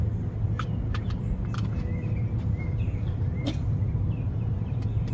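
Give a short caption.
Scattered clicks and small knocks from a nylon carry bag and a small air pump being handled in a car's cargo area, over a steady low outdoor rumble with faint bird chirps.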